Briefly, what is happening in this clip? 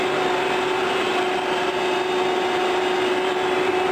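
Plastic pipe extrusion line machinery running: a steady mechanical drone with a constant hum.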